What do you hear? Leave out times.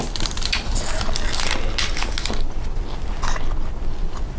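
A person chewing and biting Japanese takeout food, including edamame, with irregular short clicks and crunches.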